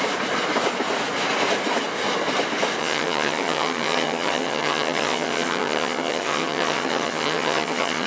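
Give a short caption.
A train rolling past close by.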